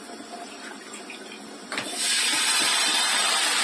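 Blini batter sizzling as it is ladled onto a hot oiled crepe pan: a hiss that starts suddenly about halfway through and then holds steady.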